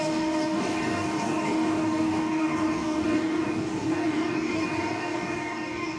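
Air horn on a passing railway track-maintenance machine, a tamper or ballast regulator, held as one long multi-note blast over the machine's engine and wheel noise. The chord of the horn changes about three and a half seconds in.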